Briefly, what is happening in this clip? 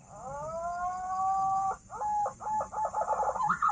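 Green pigeon (punai) call.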